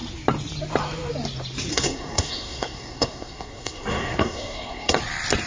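Meat cleaver chopping goat meat on a wooden log chopping block: a series of sharp, separate chops, about two a second and unevenly spaced.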